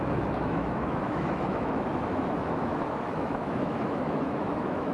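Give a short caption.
Cars driving past close by, a steady rush of road-traffic noise.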